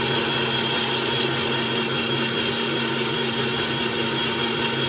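Electric kitchen mixer grinder running steadily, grinding tomatoes and onions into chutney.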